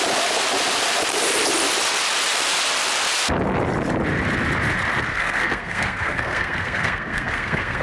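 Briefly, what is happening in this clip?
Sea spray and splashing water hissing over the bow of a small inflatable catamaran as it punches through surf.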